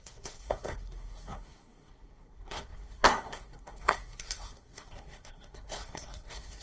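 Plastic wrap being cut and torn off an Upper Deck SP Game Used hockey card box, then the cardboard box being opened and its contents slid out. There is crinkling and rustling with many small clicks, and one sharp click just before three and a half seconds in.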